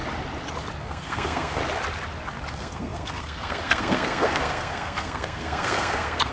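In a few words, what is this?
ocean waves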